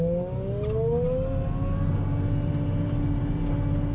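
Wheel loader's diesel engine and hydraulics revving up under load. A whine rises in pitch over the first two seconds or so, then holds steady over a low rumble as the loader works a load of grass across a silage clamp.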